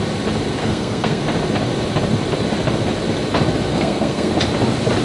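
Cargo pallet rolling across the C-130J's floor rollers into the hold: a steady rumble with irregular clicks and clunks about once a second. A faint steady high whine runs underneath.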